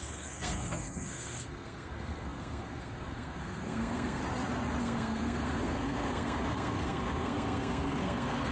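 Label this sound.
garbage truck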